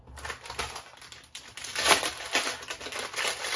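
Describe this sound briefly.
Packaging of a pair of socks crinkling and rustling as it is handled.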